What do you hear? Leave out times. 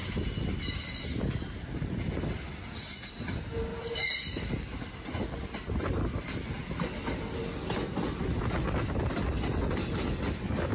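R142 subway train rolling into the station: a low rumble with rapid clacking of the wheels over the rail joints, and brief squeals from the wheels.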